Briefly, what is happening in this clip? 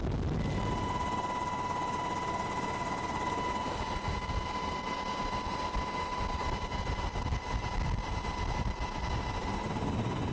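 UH-60 Black Hawk helicopter in flight, heard from its open cabin door.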